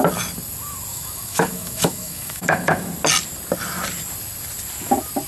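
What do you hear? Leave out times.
Knife chopping on a wooden cutting board.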